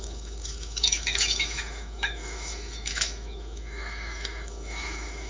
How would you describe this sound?
Sound effects > Objects / House appliances
FOODMisc-Samsung Galaxy Smartphone, CU Juicer, Squeeze Lemon, Lime, Slight Movements, Drips Nicholas Judy TDC
A juicer squeezing lemon and lime with slight movement and drips.
drip, foley, juicer, lemon, lime, movement, Phone-recording, squeeze